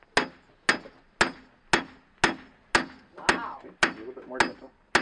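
Hand hammer striking a hot carriage bolt on a small anvil, flattening it into a knife blade: a steady run of about ten blows, roughly two a second, each with a short ring.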